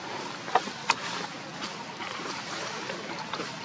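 Steady rushing outdoor background noise, broken by two short sharp clicks about a second in.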